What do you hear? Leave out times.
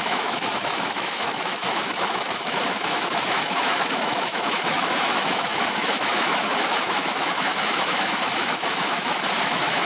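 Steady wind rushing over the microphone of a shoulder-mounted camera on a moving Honda PCX 125 scooter, covering the scooter's engine.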